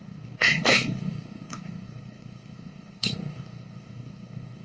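Sharp plastic clicks from a makeup compact, likely the brow powder's, being handled and opened: two close together about half a second in, a faint one soon after, and another about three seconds in.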